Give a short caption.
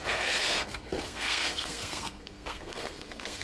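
Packaging being handled by hand as a laptop box is unpacked: scattered clicks and knocks.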